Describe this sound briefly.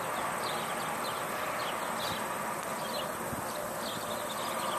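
Steady outdoor rushing noise, with small birds chirping in quick short notes throughout.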